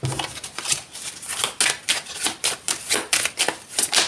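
A deck of oracle cards being shuffled by hand: an irregular run of quick card clicks, about four a second, with the sharpest snap near the end.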